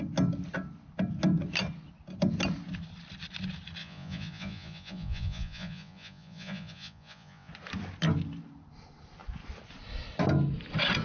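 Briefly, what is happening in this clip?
Hand-tool work on a stationary engine's clutch output flange and driveshaft coupling.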